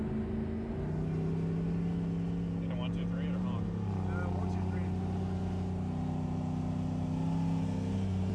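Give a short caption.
Camaro ZL1's supercharged 6.2 L V8 running at a low, steady cruise, heard from inside the cabin. The engine note holds almost level, with only small shifts in pitch.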